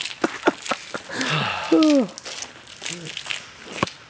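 A man's voice making sounds without words: a breathy exhale, then a loud falling 'oh' about two seconds in, among scattered small clicks and crinkles.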